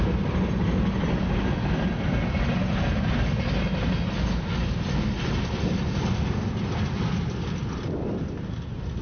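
Freight train cars rolling past with wheels clicking over the rail joints, under heavy wind buffeting on the microphone. The rolling noise thins a little near the end as the train draws away.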